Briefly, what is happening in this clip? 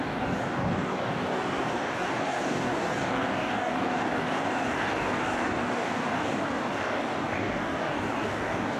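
Passenger train heard from a long way off, a steady rumble of wheels on rail, mixed with surf breaking on the rocks.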